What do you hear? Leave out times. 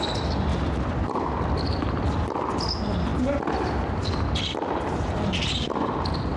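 Tennis rally on a hard court.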